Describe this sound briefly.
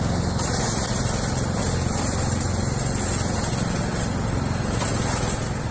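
Rail-mounted mower's small gas engine running steadily under load as it mows along the track.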